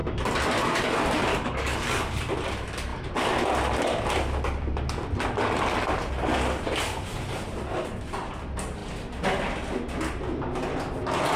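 Irregular rustling and light knocks of household items and packaging being handled and put away, in several short bursts over a faint steady hum.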